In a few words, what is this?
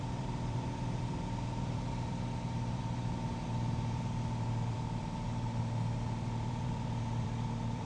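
aircraft engine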